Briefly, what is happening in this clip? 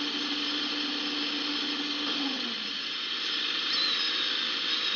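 Electric drive motors of a Volvo-liveried scale RC crawler excavator whining steadily as it works, with a high ringing overtone. The pitch dips briefly several times as the motors take load.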